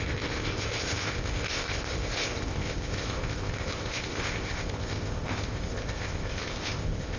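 Crinkly rustling of metallic curling ribbon and latex balloons being handled, with a few light clicks and taps, the sharpest about two seconds in.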